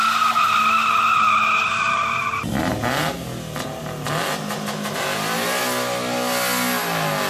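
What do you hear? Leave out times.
Car engines revving high with the rear tyres spinning and squealing in burnouts, the revs climbing, holding and dipping.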